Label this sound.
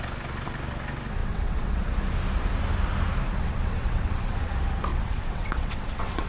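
tennis ball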